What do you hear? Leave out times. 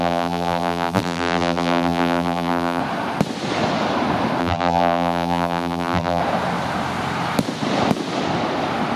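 Aerial firework shells bursting in a display.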